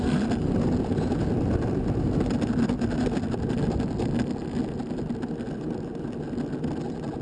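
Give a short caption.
Model plane's landing-gear wheels rolling over rough asphalt, a dense rumble heard close from on board. It fades as the plane rolls to a stop.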